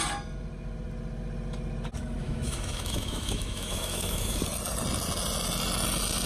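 Stick (shielded metal arc) welding on a steel pipe branch, the arc crackling and spitting, with a Lincoln engine-driven welder running steadily underneath. The arc crackle comes in about two seconds in.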